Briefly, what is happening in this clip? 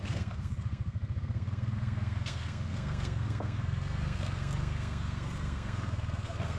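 Can-Am Defender side-by-side's engine running at low speed as the machine crawls over rock, the throttle rising and easing. A few short sharp clicks sound over it.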